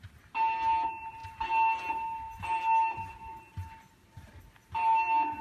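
Siemens MXL-V voice evacuation fire alarm sounding its temporal evacuation tone through the building's speakers: three steady beeps about a second apart, then a pause, with the next group of beeps starting near the end. This three-pulse temporal pattern is the standard evacuation signal.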